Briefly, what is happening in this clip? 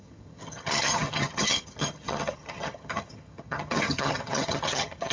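Handling noise of small plastic items, probably makeup containers and tools, being picked up, opened and set down.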